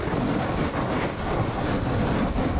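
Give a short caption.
A snowboard sliding and scraping over rough, chopped-up snow.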